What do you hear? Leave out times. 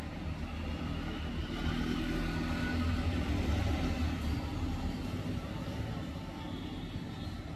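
Steady low mechanical rumble that swells and fades.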